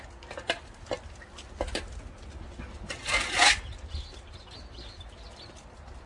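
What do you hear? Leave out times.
Scattered light clicks of Jindo dogs' claws on asphalt.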